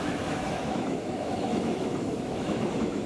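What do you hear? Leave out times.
A train passing close by: a loud, steady rumble of wheels on rails.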